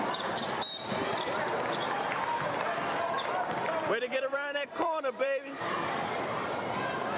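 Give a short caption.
Basketball being dribbled on a hardwood court, echoing in a large gym over steady crowd and player noise.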